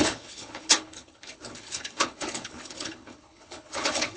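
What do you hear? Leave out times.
A motherboard being handled and fitted into a steel PC tower case: irregular spells of knocks, clatter and scraping, with short quiet gaps between them.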